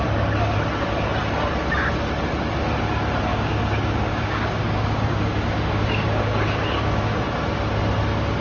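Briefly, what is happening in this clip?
Diesel engines of parked fire trucks running steadily.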